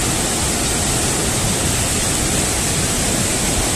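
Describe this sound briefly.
Waterfall's steady rush of falling water.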